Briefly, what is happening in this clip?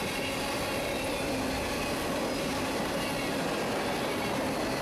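Freight cars of a mixed manifest train (tank cars, covered hoppers and boxcars) rolling steadily past on the near track: a continuous noise of steel wheels on rail, with faint steady whining tones above it.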